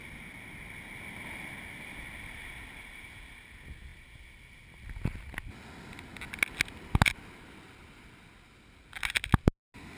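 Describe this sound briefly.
Surf washing up over the sand, swelling and fading in a steady wash.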